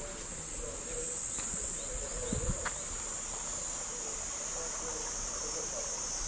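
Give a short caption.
Steady high-pitched drone of an insect chorus in the trees, such as cicadas, with a few faint clicks.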